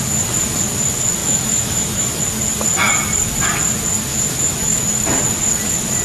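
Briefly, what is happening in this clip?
Crickets chirping in a steady, rapidly pulsing high trill, over a low steady background rumble, with a few faint clicks.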